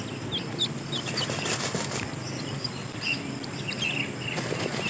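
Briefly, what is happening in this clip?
Grey francolins dust-bathing in loose soil: faint scratching and wing-flicking rustles in the dirt, with many short high chirps throughout.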